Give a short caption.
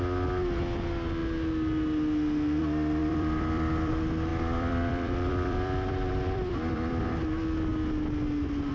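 Yamaha MT-15's 155 cc single-cylinder engine running under way, heard from the rider's position. Its pitch rises and falls repeatedly as the throttle opens and closes, over a steady rush of wind.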